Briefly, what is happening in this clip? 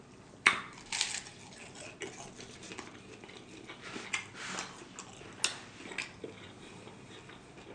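Close-miked chewing of a crunchy hard-shell taco: scattered crunches and mouth sounds.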